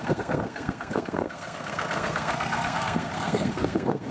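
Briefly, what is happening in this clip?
Two-wheel walking tractor with a plow attachment, its engine running steadily under load as it plows dry soil, with an even, rapid firing beat.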